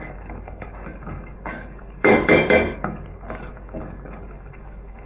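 A ladle knocking against an aluminium cooking pot while crab gravy is stirred: three quick ringing clinks a little over one and a half seconds in, with a lighter knock just before, over faint stirring noise.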